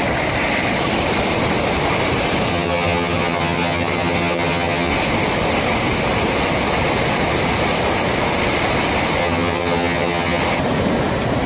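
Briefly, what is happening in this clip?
Steady rushing of water, a dense even hiss with no distinct drops or strokes. Its tone changes abruptly several times.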